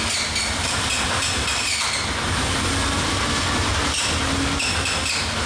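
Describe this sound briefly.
Honda CB750 inline-four motorcycle engine running.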